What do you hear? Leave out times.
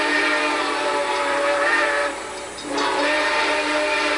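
Southern Pacific 786, a 2-8-2 Mikado steam locomotive, blowing its steam whistle in a series of about five long blasts with short gaps between them, several notes sounding together as a chord.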